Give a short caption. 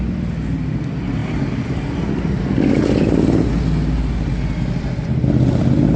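A motor vehicle engine running steadily.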